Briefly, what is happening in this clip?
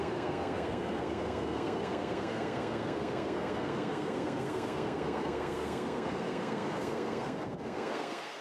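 A New York City subway Q train pulling into an underground station and running along the platform: a loud, steady rumble of wheels and motors on the rails.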